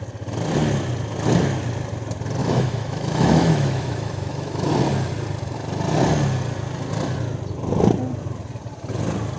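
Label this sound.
scooter engine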